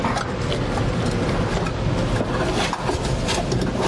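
Flat four-wire trailer wiring harness being fed by hand through a hole in a pickup's taillight pocket. Its plastic-jacketed wires rustle and scrape against the opening, with a steady run of small clicks.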